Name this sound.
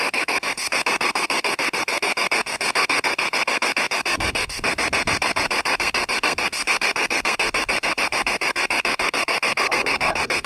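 spirit box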